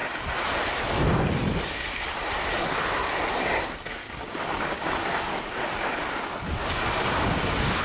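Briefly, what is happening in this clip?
Wind rushing and buffeting over the microphone during a downhill ski run, with the steady hiss and scrape of skis sliding and turning on packed snow.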